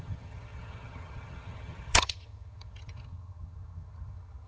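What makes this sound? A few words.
rifle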